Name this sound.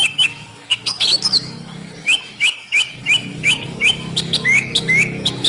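bird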